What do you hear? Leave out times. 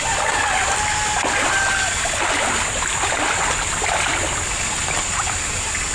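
Shallow stream water running and sloshing around the legs of someone wading through it, with a few sharp splashes.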